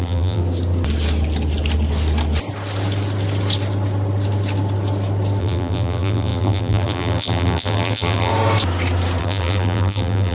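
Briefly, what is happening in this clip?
Gloved hands working songpyeon rice-cake dough and small plastic shaping tools on a silicone mat.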